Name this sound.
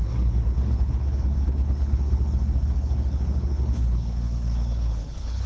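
boat engine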